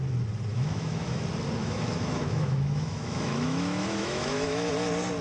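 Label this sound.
car engine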